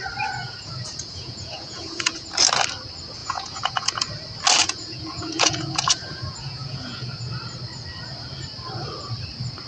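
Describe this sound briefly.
Steady high-pitched drone of insects in the brush.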